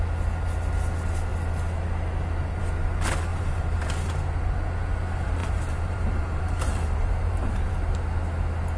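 Steady low electrical hum and hiss of a recording's background noise, with a few soft clicks about three, three and a half and six and a half seconds in.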